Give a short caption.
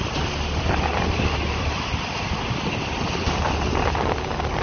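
Strong wind buffeting the microphone, a steady low rumble, over the wash of choppy surf and waves.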